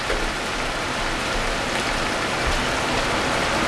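Diced vegetables (mushrooms, onion, peppers, tomato) sizzling in a hot frying pan, a steady hiss.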